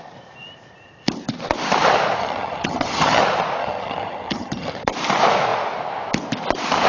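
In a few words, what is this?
fireworks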